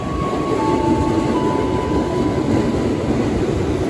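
Ex-JR 205 series electric commuter train running alongside the platform: a loud, steady rumble of wheels and running gear that swells about a second in, with faint whining tones above it that step in pitch a few times.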